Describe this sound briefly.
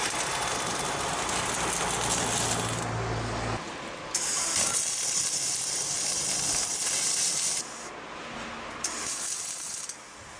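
Arc welding on stainless steel.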